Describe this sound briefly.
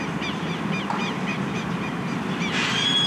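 Outdoor ambience: birds chirping and calling over a steady low background rumble.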